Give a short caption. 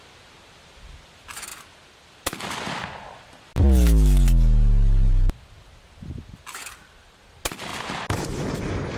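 12-gauge Benelli Supernova pump shotgun firing at clay targets.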